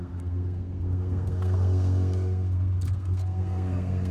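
Sailboat's engine running steadily at low revs, getting louder about a second in, with a few light knocks over it.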